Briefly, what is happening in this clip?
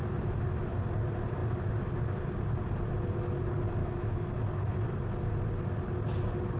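A steady low mechanical hum and rumble.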